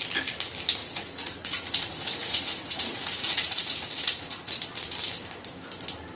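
Cumin seeds sizzling and crackling in hot oil in an aluminium kadhai as a tempering (baghar) is started. It is a dense crackle of small pops that thins out over the last couple of seconds.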